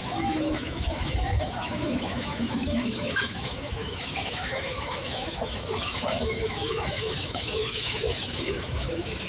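Steady, high-pitched chirring of insects, with faint rustles and a few soft knocks near the end.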